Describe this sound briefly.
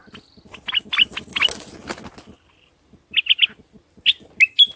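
A caged nightingale singing in separate phrases, fast runs of repeated notes and trills broken by pauses.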